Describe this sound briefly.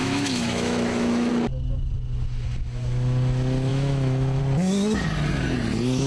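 Rally car engines at high revs on a gravel stage, heard in several short clips: a steady high engine note that changes abruptly at each cut.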